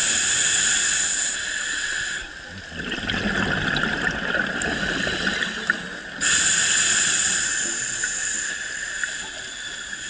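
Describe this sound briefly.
Scuba diver breathing through a regulator underwater: a hissing inhale.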